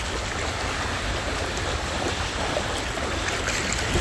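Small waves lapping steadily at the water's edge, with a low rumble underneath.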